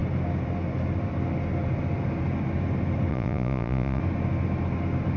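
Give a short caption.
John Deere tractor's diesel engine running steadily, heard as an even drone from inside the closed cab while working the field.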